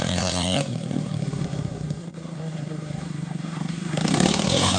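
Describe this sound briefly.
Small ATV engine running while being ridden, its revs rising and falling.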